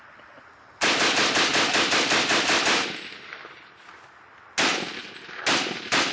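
Browning M1919A4 machine gun firing in rapid strings, about seven shots a second: one long burst of about two seconds with echo trailing off behind it, then three shorter bursts close together near the end.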